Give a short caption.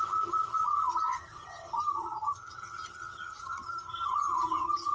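Zebra dove (perkutut) cooing in repeated bouts of rapid, rolling coos, with pauses between the phrases.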